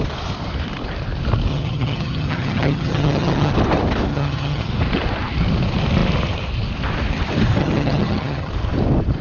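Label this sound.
skiing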